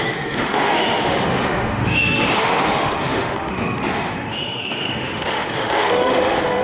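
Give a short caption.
Squash rally: the ball thudding against the court walls and being struck by rackets, repeated impacts at an irregular pace, with people talking in the background.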